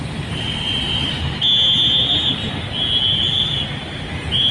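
Steady road traffic rumble. Over it come several high, steady tones of about a second each, the loudest about two seconds in, from an unidentified source.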